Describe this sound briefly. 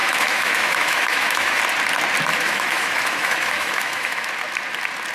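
Large audience applauding, with many sharp individual claps standing out.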